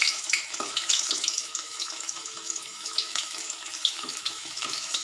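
Cornflour-coated paneer cubes sizzling and crackling in hot oil in a kadhai, with a few light knocks of a metal ladle against the pan. The sizzle is loudest in the first second and settles to a softer, steady frying after.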